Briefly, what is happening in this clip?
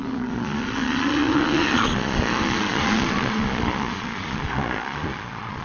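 BMW E46 saloon's engine revving hard and rising and falling in pitch as it is driven flat out through a cone course.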